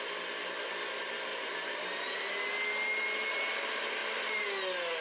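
KitchenAid Ultra Power stand mixer motor running with its wire whisk beating heavy cream to peaks: a steady whine that drifts slightly up in pitch, then winds down and stops near the end as the mixer is switched off.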